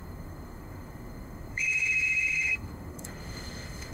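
Office desk telephone ringing: one steady, high-pitched ring about a second long, starting about two seconds in.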